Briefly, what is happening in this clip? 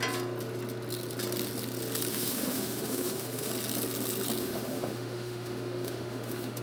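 Twin-shaft shredder grinding 3D-printed plastic supports and failed prints: a steady motor hum under irregular sharp cracks and snaps as the plastic breaks, with the shreds clattering out.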